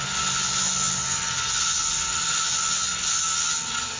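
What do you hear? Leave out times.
Ebony turning on a wood lathe: first a buzzing tone as the points of a pair of dividers score the spinning end face.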